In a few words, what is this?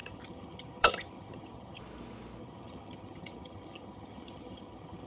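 kitchen tongs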